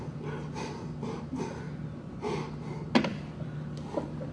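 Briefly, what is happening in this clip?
A person slurping and sucking soup from a bowl held up to the mouth, in short irregular bursts.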